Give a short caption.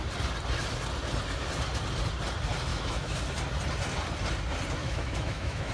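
Nevada Northern No. 40 steam locomotive working past at close range with a train of boxcars: steady exhaust and the cars' wheels clattering over the rails.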